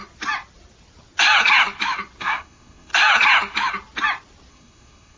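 A person coughing in three bouts, each a loud cough followed by two or three shorter ones. The bouts come about a second and a half apart, and the coughing stops a little past the middle.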